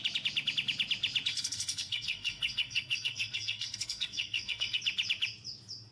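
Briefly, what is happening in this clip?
Caged kapas tembak (a bulbul) singing.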